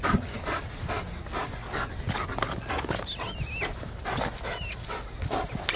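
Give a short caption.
German Shepherd police dog panting in short rhythmic breaths while it jumps at and tugs on its handler.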